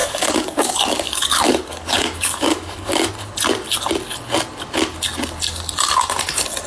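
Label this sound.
ice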